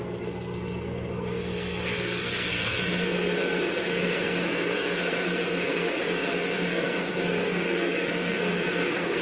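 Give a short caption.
Wood lathe spinning a thin maple dome while a gouge takes shavings off its top, a dense steady shaving noise.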